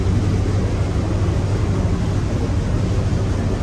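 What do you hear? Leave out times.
Steady low hum under an even hiss of background noise, unchanging and with no distinct events.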